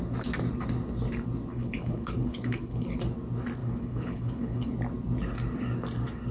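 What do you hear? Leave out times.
Close-up mouth sounds of someone chewing a bite of soft taro fudge: irregular small wet clicks and smacks, over a steady low background hum.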